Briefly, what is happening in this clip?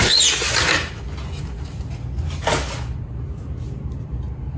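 Polystyrene foam packing block being worked out of a cardboard box by hand.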